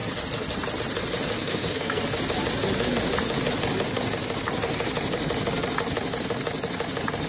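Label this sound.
model engine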